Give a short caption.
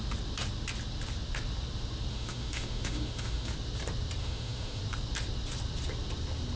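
A deck of tarot cards being shuffled by hand: light, irregular clicks and flicks of card on card.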